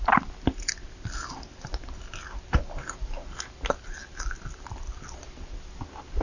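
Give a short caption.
Close-miked biting and chewing of yakgwa cookies, with many small crisp crunches.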